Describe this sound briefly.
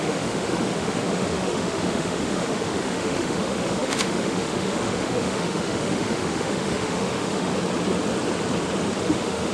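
Small rocky stream cascading over boulders: a steady rush of running water, with a few faint clicks.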